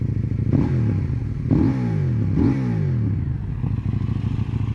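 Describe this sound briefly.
KTM Duke 790's parallel-twin engine on its standard exhaust, idling just after start-up.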